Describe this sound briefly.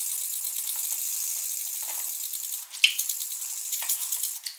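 Wet sanding of iron scissor blades under water with waterproof abrasive paper, probably 400 grit: a rapid, hissy scrubbing with water stirring around the hands.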